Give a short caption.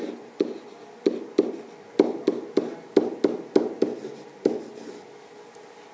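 Stylus tapping and knocking on an iPad's glass touchscreen during handwriting.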